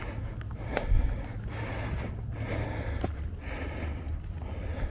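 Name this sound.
footsteps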